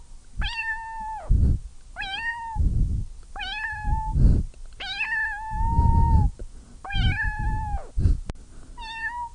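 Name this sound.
cat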